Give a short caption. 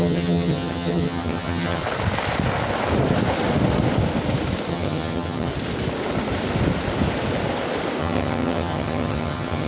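Strong wind rushing over the microphone with waves breaking on the beach, swelling and easing several times.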